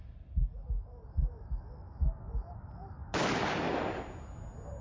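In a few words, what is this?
gunshot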